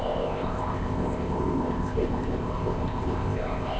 Hong-Kong, kung fu monks banned speech in china